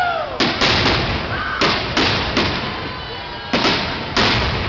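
Aerial firework shells bursting overhead, a string of sharp bangs, some coming in quick pairs, each followed by a rumbling echo, with a short lull about three seconds in.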